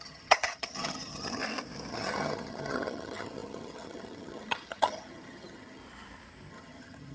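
Skateboard wheels rolling over an asphalt road, with sharp clacks of the board about half a second in and twice more around four and a half seconds in.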